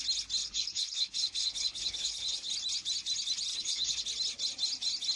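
Nestling songbirds chirping to beg for food, a dense, unbroken chorus of rapid high-pitched calls, many a second.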